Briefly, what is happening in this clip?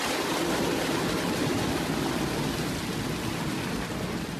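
Grey powdered material pouring from a tipped container into a feed hopper.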